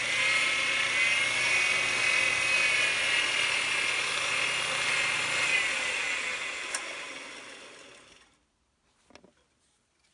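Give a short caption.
Electric motor and belt-driven Reeves variable-speed pulley drive of a Jet JWL-1236 wood lathe running with a steady hum and whine.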